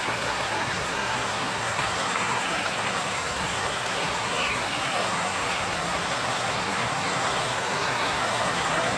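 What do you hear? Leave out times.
Outdoor lakeside ambience: a steady background rush with scattered short bird chirps and a faint, evenly pulsing high trill.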